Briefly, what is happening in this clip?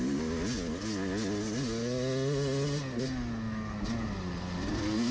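Yamaha YZ250 two-stroke single-cylinder dirt bike engine being ridden hard on a trail, its pitch rising and falling over and over with throttle and gear changes, holding steadier in a few stretches.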